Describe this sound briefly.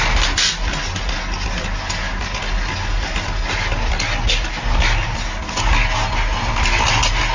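A small metal roller machine running with a steady low hum. Sharp metallic clicks and clanks sound now and then as thin metal strips are fed between its rollers.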